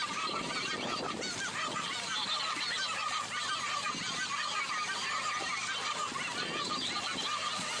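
Water churning and splashing as a dense catch of large fish thrashes in a purse seine net drawn against the boat's side, over a continuous chorus of many short high chirps.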